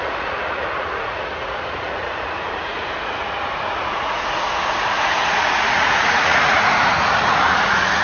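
Airbus A320-200's CFM56 turbofan engines at climb-out power after takeoff, a steady jet roar heard from the ground. It swells louder about halfway through and eases slightly near the end.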